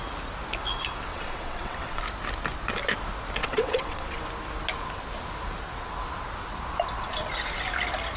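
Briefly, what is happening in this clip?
Coffee poured and a camp cup handled, with scattered clinks and knocks.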